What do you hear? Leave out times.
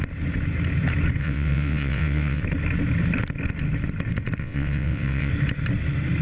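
ATV engine running steadily under way on a rough dirt trail, with scattered short clicks and knocks over it.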